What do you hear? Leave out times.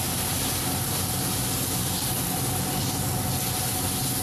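Chicken breasts sizzling in hot oil in a frying pan, a steady hiss with a constant hum running underneath.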